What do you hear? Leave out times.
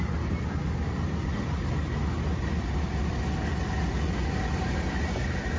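Pakistan Railways diesel-electric locomotive idling at close range: a steady low engine drone with a thin high whine above it.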